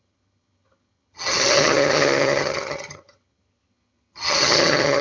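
Sewing machine stitching a lace trim onto fabric, running fast in two spells: one of about two seconds starting about one and a half seconds in, then a shorter one near the end after a brief stop.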